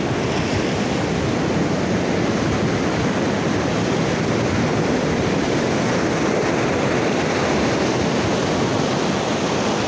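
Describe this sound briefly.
Sea surf breaking and washing over a coastal rock shelf.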